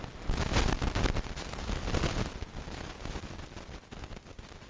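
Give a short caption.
Bombardier C30 metro train heard from inside the car as it runs through a tunnel between stations.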